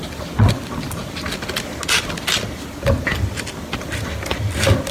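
Butter knife scraping and tapping as a spread is scooped from a jar and spread on toast: a few soft scrapes and clicks, with a low knock about half a second in.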